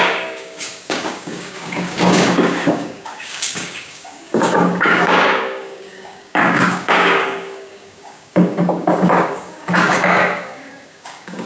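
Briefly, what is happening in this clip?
Metal bench dogs being set into the holes of an MFT-style worktop and handled on its surface.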